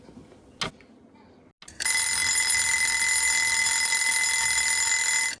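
Mechanical wind-up kitchen timer: two ticks about a second apart, then its bell goes off and rings loudly and steadily for about three and a half seconds before cutting off sharply, signalling the timer has run down.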